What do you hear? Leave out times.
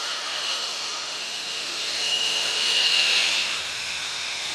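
F-35B's Pratt & Whitney F135 jet engine running at low power on the ground, a high-pitched whine with rushing exhaust noise.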